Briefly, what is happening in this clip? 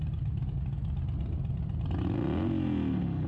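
Vehicle engine and road noise, a steady low rumble.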